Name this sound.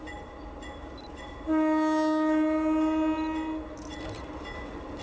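train horn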